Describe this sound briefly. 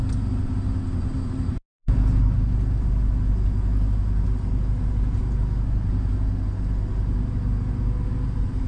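Steady low rumble of a sleeper bus's engine and road noise, heard from inside the moving cabin.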